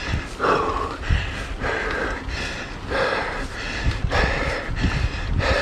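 A cyclist's heavy, rhythmic breathing while pedalling, about three breaths every two seconds, over a steady low rumble.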